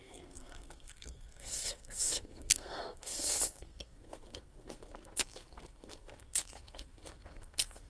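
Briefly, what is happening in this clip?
Close-up eating sounds: a person chewing sauced chili chicken wings and chow mein, with many small crunches and wet clicks and a few sharper clicks.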